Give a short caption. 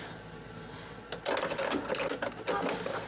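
Bernina sewing machine stitching fabric, its motor humming steadily.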